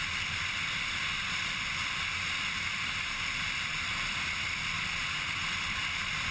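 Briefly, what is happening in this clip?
Steady engine, tyre and wind noise of a car driven at speed, heard from a camera mounted inside behind the windscreen.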